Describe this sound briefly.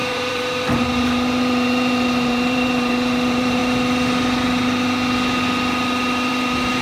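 Hydraulic power unit of a vertical cardboard baler running with a steady hum.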